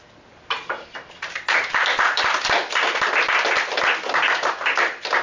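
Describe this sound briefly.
A small audience applauding.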